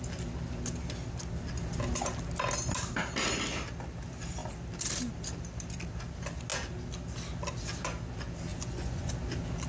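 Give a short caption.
Metal chopsticks and a spoon clinking and scraping against a stainless steel bowl of barley bibimbap, mixed with close-up mouth sounds of eating. These are irregular sharp clicks over a steady low hum.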